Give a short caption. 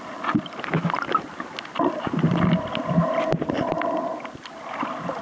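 Underwater sound picked up by a submerged camera while snorkeling: a muffled, steady drone with irregular knocks and clicks throughout.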